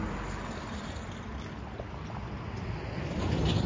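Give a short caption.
Road traffic driving past: cars and a truck go by one after another, their tyre and engine noise swelling and fading with each pass.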